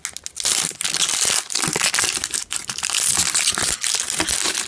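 Foil wrapper of an Upper Deck hockey card pack being torn open and crinkled by hand: a run of crackling, rustling tears.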